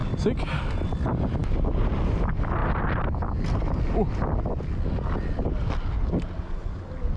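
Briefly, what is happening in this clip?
Wind buffeting a chest-mounted action camera's microphone as a mountain bike rides fast down a dirt jump line, with the tyres rolling on loose dirt and the bike rattling and knocking over the bumps.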